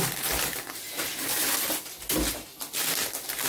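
Clear plastic bags of dry treats and monkey biscuits rustling and crinkling as they are handled, in short irregular rustles.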